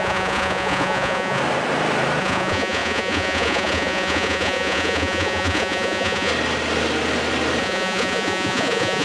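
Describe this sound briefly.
Tennant M20 ride-on scrubber-sweeper running steadily as it scrubs a wet floor: a low engine hum under a wide, even hiss.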